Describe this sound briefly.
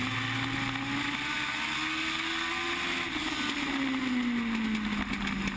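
A Legend race car's Yamaha four-cylinder motorcycle engine, heard loud from inside the cockpit at racing speed. Its pitch climbs steadily as the car accelerates.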